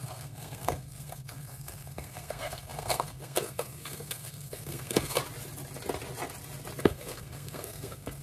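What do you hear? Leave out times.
Plastic cling film being peeled off a meat tray and crumpled by hands in disposable plastic gloves.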